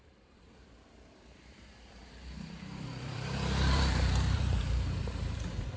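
BMW GS motorcycle riding past close by, its engine growing louder as it approaches, loudest about three and a half seconds in, then easing off only slightly as it moves away.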